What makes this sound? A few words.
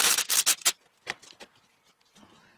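steel parts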